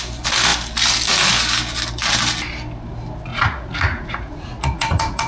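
A salt grinder being twisted over a bowl of rice, giving several short gritty grinding bursts in the first half. A paddle then stirs the rice, knocking against the bowl with a few light clicks.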